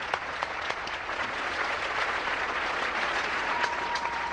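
Large audience applauding: dense, steady clapping, with a short steady high tone near the end.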